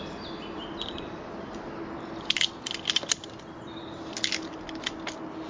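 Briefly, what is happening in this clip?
Metal hardware of a Petzl Eject adjustable false crotch clinking as it is hauled up and released from its anchor.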